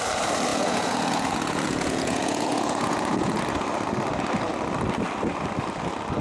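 Twin-propeller RC model of a Canadair CL-415 flying by low and close, its motors and propellers loudest about a second or two in, then fading as the model settles onto the water.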